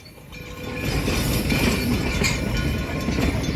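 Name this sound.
steam locomotive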